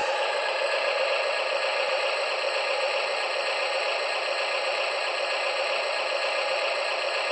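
Steady whirring with a light rattle from the radio-controlled Huina wheel loader's electric drive motors and plastic gearboxes as it rolls along the trailer deck.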